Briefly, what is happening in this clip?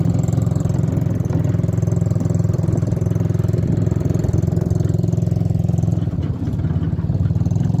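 Engine of a 125cc single-cylinder ATV running steadily at low revs, close by.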